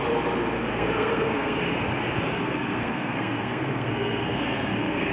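Class 221 Super Voyager diesel-electric train running at the platform, its underfloor diesel engines giving a steady noise with a faint low hum.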